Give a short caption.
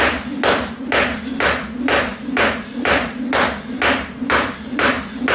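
Jump rope slapping the floor mat on each turn, with the feet landing, in a steady, even rhythm without a break.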